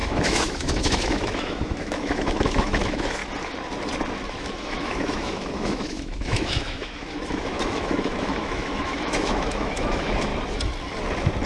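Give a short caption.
Mountain bike ridden fast down a dirt forest trail: wind buffeting the microphone over tyre rumble, with frequent short knocks and rattles as the bike goes over roots and bumps.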